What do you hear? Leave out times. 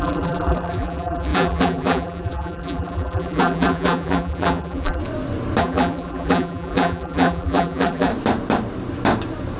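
Steady kitchen hum with a few scattered clicks.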